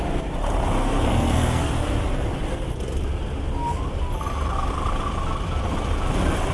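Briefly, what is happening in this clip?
Heavy road traffic heard from a GY6 125 scooter creeping between trucks and cars: a steady rumble of engines and tyre noise.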